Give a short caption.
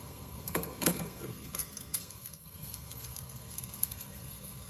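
Washing up in a kitchen sink: a sponge scrubbing a plastic slotted spatula.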